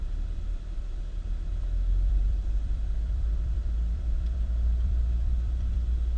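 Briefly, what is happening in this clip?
Car driving: a steady low engine and road rumble.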